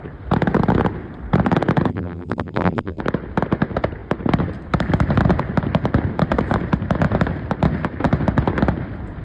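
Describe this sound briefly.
Aerial fireworks display: shell bursts going off in quick succession, one on top of another, with hardly a pause.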